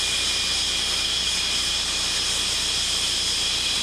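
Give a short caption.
Steady high-pitched whine and rush of F-15 fighter jet engines running at idle on the ramp.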